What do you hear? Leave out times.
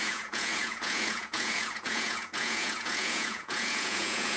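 Electric food processor pulsing on chopped raw vegetables.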